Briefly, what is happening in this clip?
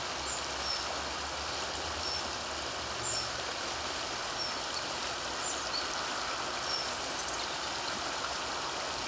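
Steady rush of flowing river water.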